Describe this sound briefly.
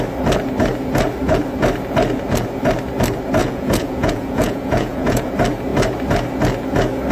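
Running on a treadmill.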